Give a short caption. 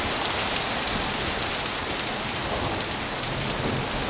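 Heavy rain mixed with big hail pouring down, a steady hiss peppered with fine ticks of stones striking surfaces.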